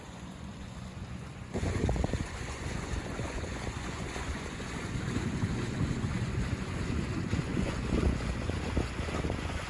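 Water rushing and splashing along a sailboat's hull, with wind buffeting the microphone; the louder rush comes in suddenly about one and a half seconds in.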